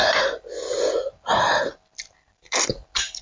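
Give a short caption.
Close-up mouth sounds of a person eating a soft starch swallow with pepper soup.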